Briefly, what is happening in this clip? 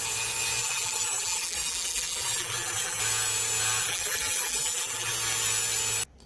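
Dremel rotary tool running steadily with a felt polishing bob pressed against a small cast-metal model part, a steady motor whine with a rubbing hiss, polishing the metal toward a chrome-like shine.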